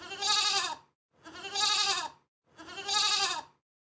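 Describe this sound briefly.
A sequence of farm animal calls.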